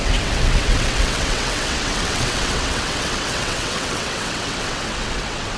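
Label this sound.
wind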